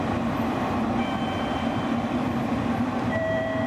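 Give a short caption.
JR Kyushu KiHa 125-400 diesel railcar pulling out of the station: its diesel engines run under load and the rail noise carries on as the two-car set moves off along the platform.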